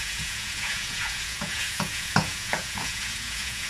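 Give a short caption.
Minced beef and onion sizzling as it browns in a non-stick frying pan, stirred with a plastic spatula. Irregular light clicks and scrapes of the spatula on the pan sound over the steady hiss of the frying.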